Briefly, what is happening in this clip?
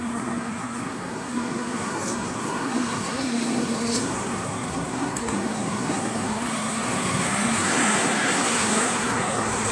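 Highway traffic passing close by: several vehicles rise and fade one after another.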